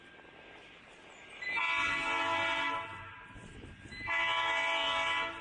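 Locomotive air horn of a GE 44-ton center-cab diesel sounding two blasts, each a little over a second long and a second or so apart, with a low engine rumble underneath.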